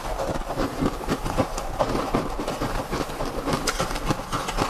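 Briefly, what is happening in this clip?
Close-miked crunching and chewing of ice chunks coated in powder, a fast irregular run of sharp crunches.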